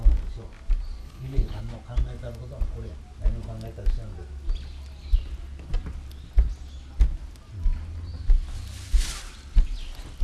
wooden floor, Tofukuji gardens, Kyoto - walking
gardens sonority, from veranda, steps
Kyōto-fu, Japan